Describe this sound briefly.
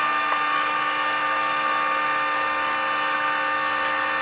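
Outrigger boat's engine running at a constant speed while underway, a steady, unchanging hum with many overtones.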